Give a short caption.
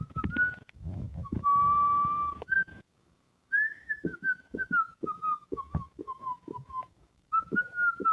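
Whistling of a tune: a single clear tone moving through short phrases of rising and falling notes, with brief pauses between phrases and faint clicks scattered through.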